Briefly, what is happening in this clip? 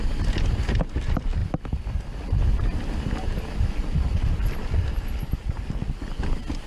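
Wind buffeting the microphone of a mountain bike's point-of-view camera while riding fast down a dirt trail, with the bike rattling and clicking over the rough ground.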